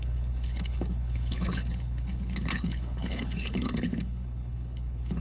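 Clinks and knocks of rusted truck air-brake chambers being handled and turned over, over a steady low rumble.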